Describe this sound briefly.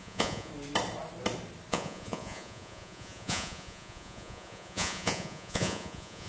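Heavy fish-cutting cleaver scaling a pompano on a wooden chopping block.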